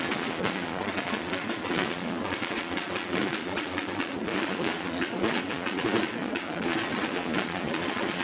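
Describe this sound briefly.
Snare drums of a marching drum section playing a rapid, continuous beat.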